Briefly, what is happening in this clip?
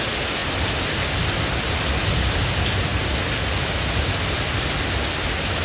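Heavy rain pouring steadily, a dense, even hiss with no breaks.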